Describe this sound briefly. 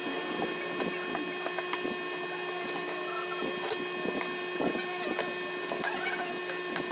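Scattered small clicks and taps of a Vivo Y51 smartphone's plastic frame and internal parts being handled and pried apart during disassembly, over a steady low hum.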